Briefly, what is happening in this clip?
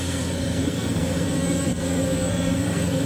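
Steady low industrial hum of gas-plant machinery, with a few steady tones over a deep drone.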